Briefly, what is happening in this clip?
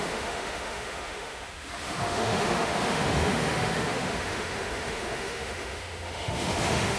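Small sea waves breaking and washing up a sandy beach.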